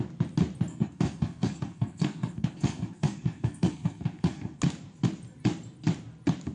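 Philippine indigenous percussion, drums and bossed gongs, played in a fast, steady beat of sharp strikes, about four a second with stronger and weaker beats alternating.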